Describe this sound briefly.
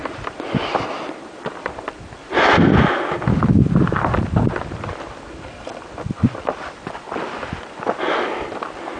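A hiker breathing hard from a strenuous high-altitude climb, with a few loud breaths.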